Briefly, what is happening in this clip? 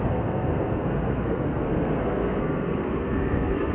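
Twin-engine Boeing 777 jet engines on final approach.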